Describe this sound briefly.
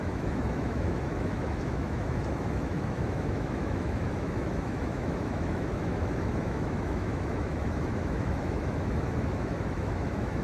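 Shallow river water rushing over the drops of a stepped riverbed, a steady, even rush of water.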